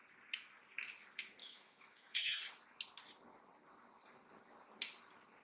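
Plastic spoon clinking against a glass while stirring a cornflour-and-vinegar mix: a run of light clicks, a louder clatter about two and a half seconds in, and a last click a little over four and a half seconds in.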